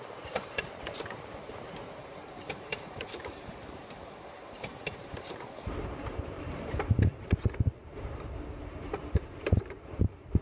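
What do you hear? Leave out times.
Wet wipe packing machine running: a steady mechanical hum with repeated sharp clacks and knocks from its sealing and cutting heads.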